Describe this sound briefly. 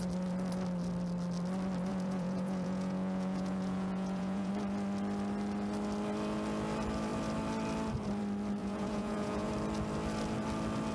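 Renault Clio 16V rally car's 16-valve four-cylinder engine heard from inside the cabin, running hard at high revs on a stage.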